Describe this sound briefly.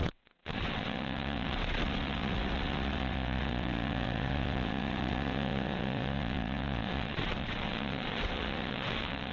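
Brushless motors and propellers of a 4S FPV quadcopter buzzing in flight, loud and distorted, with steady motor tones that shift in pitch as the throttle changes.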